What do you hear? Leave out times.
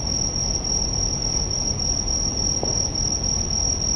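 Night insects singing one continuous, high-pitched trill without a break, over a low rumble of background noise. A few faint clicks come through here and there.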